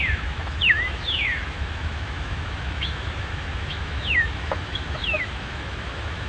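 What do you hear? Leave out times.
Birds calling: a string of short, sharply falling whistled notes, several close together early on and a few more spaced out later, over a low steady rumble.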